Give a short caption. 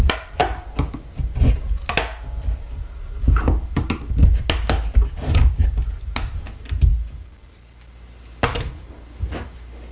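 Screwdriver prying open the cut seam of a glow plug controller module's sealed plastic housing.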